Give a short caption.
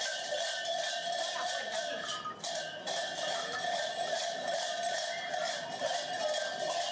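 Cowbells worn on a botarga's costume clanking and jangling without pause as the costumed figures move about, with many overlapping strikes ringing on one another.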